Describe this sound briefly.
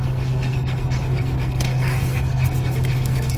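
Steady low hum inside a car.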